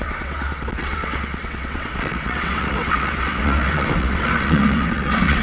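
Ice hockey rink sound during play: a steady low hum with a patter of clicks, skates scraping on the ice and distant voices, growing louder over the last few seconds as players skate in toward the net.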